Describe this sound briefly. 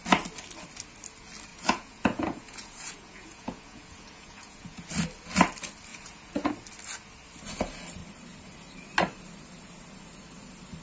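Knife chopping on a cutting board.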